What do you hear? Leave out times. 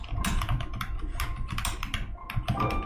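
Typing on a computer keyboard: an irregular run of key clicks.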